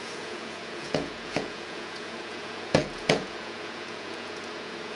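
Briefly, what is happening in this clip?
Hands squeezing and mixing wet soda bread dough in a plastic mixing bowl, with five sharp knocks.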